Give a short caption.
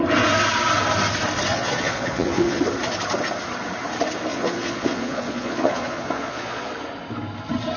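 Wall-hung commercial toilet with a flushometer valve flushing: a sharp click.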